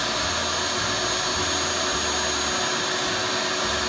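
Shop vac, scroll saw and aquarium air pump running together, all switched on at once by a foot pedal. The shop vac's steady high whine is the loudest part.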